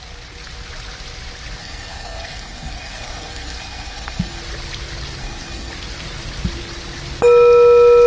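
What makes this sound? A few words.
singing bowl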